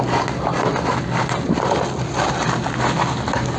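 Cardboard product box being handled and opened by hand: scattered light clicks and taps with faint rustling, the loudest tap near the end.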